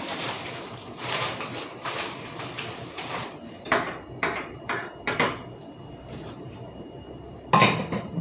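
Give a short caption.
Dishes and utensils clattering as they are handled, a few separate knocks.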